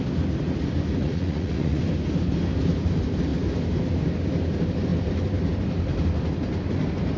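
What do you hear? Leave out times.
Freight cars of a long mixed freight train rolling past steadily: a continuous low rumble of steel wheels on the rails, with no horn or engine sound standing out.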